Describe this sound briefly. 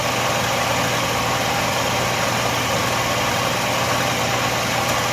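Metal lathe with a milling attachment running as a 45-degree drill-point end mill cuts a V-groove 50 thou deep into a metal block: a steady motor hum with the even noise of the cut.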